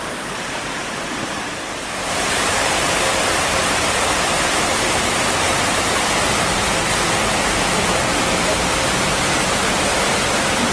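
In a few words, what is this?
fountain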